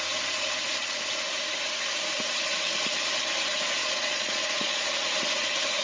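Chicken, carrot and broccoli stems sizzling steadily in hot oil in a wok, over a steady hum, with a few faint ticks.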